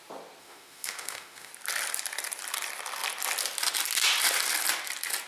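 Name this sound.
plastic bag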